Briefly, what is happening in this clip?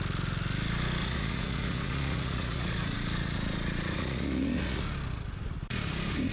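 Sport motorcycle's engine running while being ridden, its note stepping up and down in pitch several times as the throttle and gears change.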